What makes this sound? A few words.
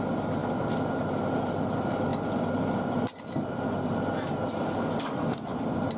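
spatula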